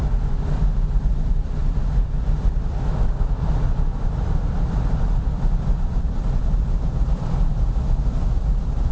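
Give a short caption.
Fuel-injected Chrysler 440 cubic-inch (7.2 L) V8 of a 1974 Jensen Interceptor, pulling steadily up a mountain pass with a deep, even throb and no big revving. It is heard inside the cabin, with road and wind noise under it.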